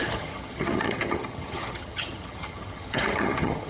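Light metallic clicks and rattles of cartridges being handled and loaded into a .32 H&R Magnum revolver's cylinder, scattered at first, with a louder cluster of clicks about three seconds in.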